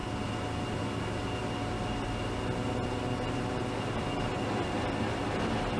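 Ultrasonic cleaning tank running: a steady hiss from the water, with a faint high whine held at one pitch.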